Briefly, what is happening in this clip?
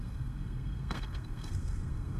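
Steady low rumble of a car's engine and tyres heard from inside the cabin on a moving drive.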